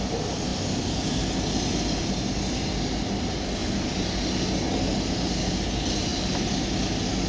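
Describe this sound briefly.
Steady background noise: a low hum with a constant hiss, unchanging throughout.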